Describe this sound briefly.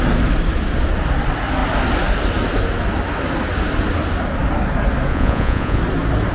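City street traffic.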